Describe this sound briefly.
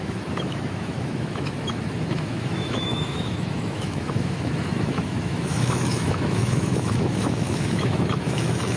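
A motorcycle engine running steadily at low speed in stop-and-go traffic, with wind noise on the microphone and the sound of surrounding road traffic.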